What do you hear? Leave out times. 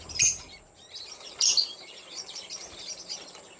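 Yellow lovebirds giving short, sharp, shrill chirps, about eight loud ones spread irregularly, over fainter quick high twittering.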